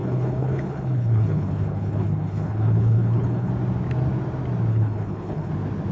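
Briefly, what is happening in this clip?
Car driving, heard from inside the cabin: steady engine and road rumble.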